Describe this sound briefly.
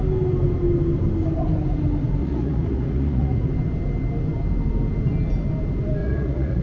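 Electric tram running, heard on board: a steady low rumble of wheels on rails under the whine of the traction motors.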